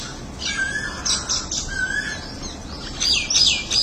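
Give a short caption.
Common mynas calling.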